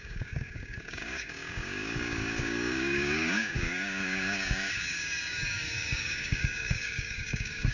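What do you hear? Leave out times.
1975 Kawasaki KX400's two-stroke single-cylinder engine under race throttle, its pitch rising and falling again and again, with sharp knocks and clatter from the bike over the rough track.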